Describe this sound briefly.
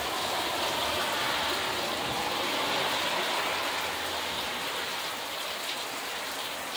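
Steady rain falling into standing water on a flooded yard and street.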